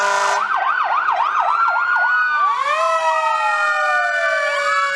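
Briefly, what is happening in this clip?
Several fire engine and police sirens sounding at once as the vehicles pass, overlapping wails and fast yelps.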